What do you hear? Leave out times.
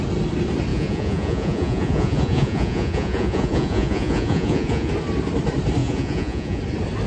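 Empty railroad flatcars of a long freight train rolling past at speed.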